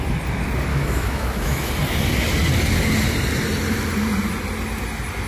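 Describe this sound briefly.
Road traffic.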